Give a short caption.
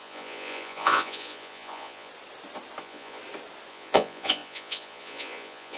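Small hand tools clicking and tapping against a circuit board and the aluminium heatsink of a frequency converter as the board, stuck down by thermal paste, is prised loose: scattered sharp clicks.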